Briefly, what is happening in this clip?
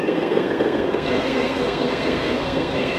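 Radio-controlled scale trucks' sound modules playing a running diesel truck engine.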